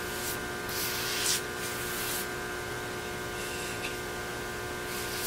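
Paintbrush laying oil-based polyurethane onto an aromatic cedar board: a few soft strokes, each a short hiss, in the first couple of seconds and once more near the end, over a steady faint hum.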